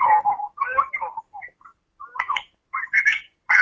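A thin voice coming through a video call, broken into short choppy fragments with gaps between them, as the call connection breaks up.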